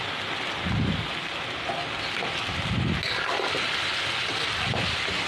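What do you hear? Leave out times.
Pork trotter pieces and onion sizzling steadily in a wok as they are stir-fried, with a few sharp clicks and dull knocks of the spatula against the pan.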